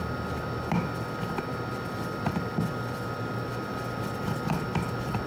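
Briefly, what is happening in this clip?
Hands handling an opened two-way radio's metal and plastic case on a workbench: scattered light clicks and taps.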